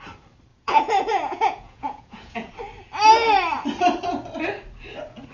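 A baby laughing in short, high-pitched bursts, then a longer laugh that rises and falls in pitch about two and a half seconds in.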